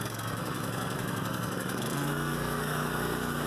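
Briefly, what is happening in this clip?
Gas pressure washer's small engine started with the choke on: a few sharp clicks.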